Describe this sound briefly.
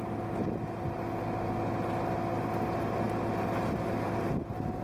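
Small boat's engine running steadily at idle, a constant low hum, with irregular clicks and knocks over it.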